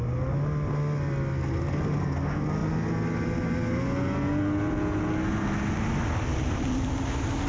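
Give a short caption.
Engine of an off-road vehicle running under way, with a constant rush of wind and travel noise.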